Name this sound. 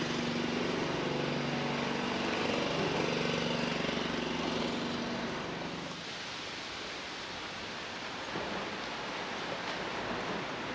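engine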